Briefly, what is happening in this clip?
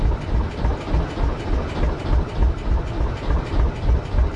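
Local fishing boat's engine running steadily at trolling pace, a fast, even low beat, over a steady hiss.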